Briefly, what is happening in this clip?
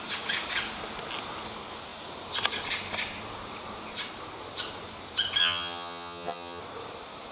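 Black woodpecker giving short high-pitched calls in small groups, several times over.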